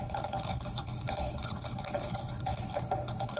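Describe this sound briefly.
Rapid, uneven scraping and clinking of a thick slurry of barium hydroxide and ammonium chloride being stirred in a glass beaker, over a steady low room hum.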